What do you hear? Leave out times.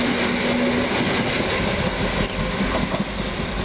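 Class 321 electric multiple unit pulling away and accelerating past.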